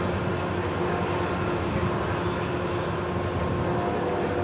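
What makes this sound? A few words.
diesel locomotive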